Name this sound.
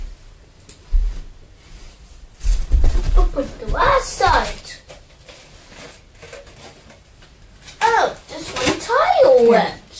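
child voice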